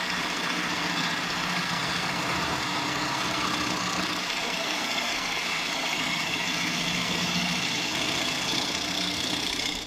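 Wood lathe running with a steady motor hum while a turning gouge cuts a spinning red cedar blank, giving a continuous hissing scrape.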